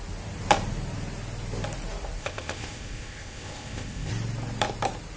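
Small clicks and taps from handling the disassembled parts of a cordless drill-driver while cleaning them over a plastic tub of oil. One sharp click comes a little under a second in, a few lighter ones follow, and two more come close together near the end, over a low steady hum.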